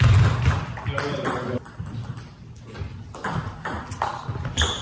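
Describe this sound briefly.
Table tennis rallies: the celluloid ball clicks sharply off the bats and the table in quick succession, with voices in the hall.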